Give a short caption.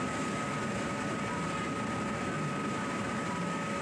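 A ferry boat under way: its engines running steadily with a constant whine, over the rush of wind and water.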